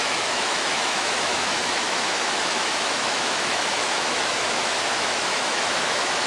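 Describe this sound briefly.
Steady, even hiss of rain falling.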